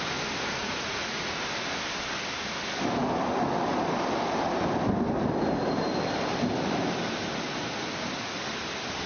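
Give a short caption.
Steady rain hissing.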